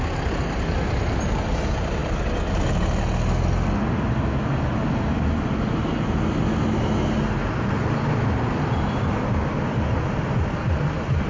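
City buses running and driving past in street traffic: engine rumble over steady road noise.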